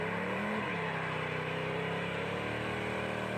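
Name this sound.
car engine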